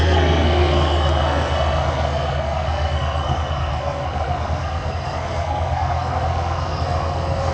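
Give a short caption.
Steady interstate highway traffic: a continuous rush of tyres on pavement with engine rumble from passing cars and trucks.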